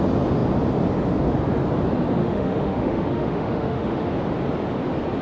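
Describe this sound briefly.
Ocean surf breaking on a sandy beach: a continuous wash of waves that swells and fades.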